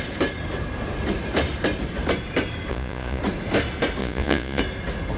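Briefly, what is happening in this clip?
Freight wagons rolling past close by, their wheels clattering over the rail joints in a fast, continuous run of clicks over a steady rumble.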